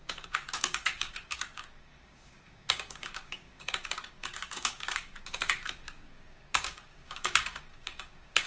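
Typing on a computer keyboard: quick runs of keystroke clicks broken by short pauses, the longest about one and a half seconds in.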